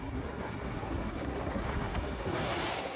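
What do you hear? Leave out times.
Passenger train running on the rails, heard through an open carriage window: a steady rushing rumble of wheels and track.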